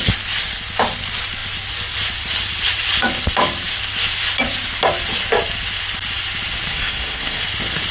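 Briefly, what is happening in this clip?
Minced meat and onions frying in hot oil in a nonstick pan: a steady sizzle, with a metal spoon scraping and knocking against the pan as the meat is pushed in and stirred.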